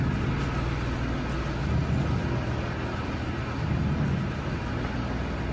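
City bus engines idling, a steady low rumble with slow swells.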